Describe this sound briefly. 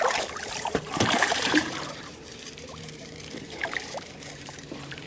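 Water splashing against a small boat as a hooked fish is reeled up to the side.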